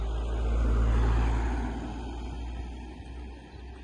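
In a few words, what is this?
car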